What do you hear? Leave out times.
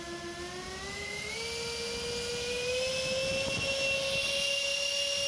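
The engines of a radio-controlled B-2 bomber model whining up to power on a takeoff run.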